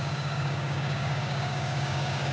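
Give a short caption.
Lead BNSF diesel-electric locomotives of a loaded coal train, working upgrade, with a steady low engine drone that grows louder as they draw near and pass.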